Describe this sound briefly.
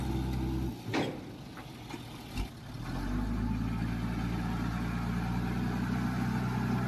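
Diesel engine of heavy construction machinery running steadily.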